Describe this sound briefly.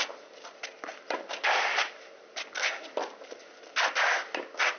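Tennis rally on a clay court: sharp knocks of racket on ball and ball bouncing, mixed with tennis shoes scuffing and sliding on the clay as the player runs.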